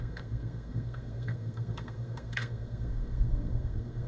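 Weaver torque wrench tightening a rifle's action screw to about 35 inch-pounds: a string of light, irregular clicks, one sharper about two and a half seconds in, over a faint steady low hum.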